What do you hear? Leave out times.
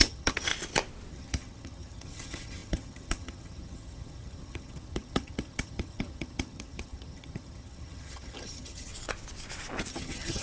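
Pressed eyeshadow being scraped and crumbled out of its palette pans with a small metal-tipped tool.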